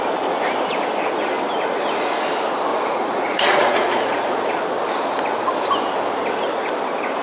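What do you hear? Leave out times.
Outdoor morning ambience.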